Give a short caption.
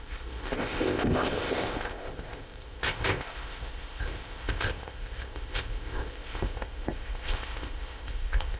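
Cloth rustling and small objects being handled and set down on a mesh camp table, with scattered light clicks and a few sharper knocks.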